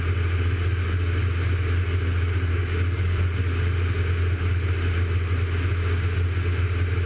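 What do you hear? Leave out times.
Van's RV-9A light aircraft's piston engine and propeller droning steadily in cruise flight, with a constant rush of airflow over an exterior-mounted camera.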